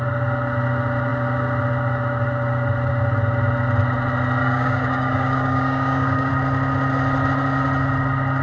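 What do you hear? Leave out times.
Honda Hornet 900's inline-four engine pulling at a steady road cruise, heard close up from the bike.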